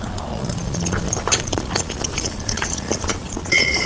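Close-miked chewing of a mouthful of raw salmon: soft, wet mouth clicks and smacks. Near the end comes one short, louder ringing clink as a metal fork goes into a bowl.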